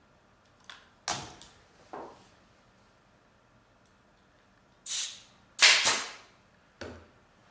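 Pneumatic staple gun firing into the tack strip of a convertible top, about six sharp shots with short fading tails. The two loudest come about four and a half and five and a half seconds in.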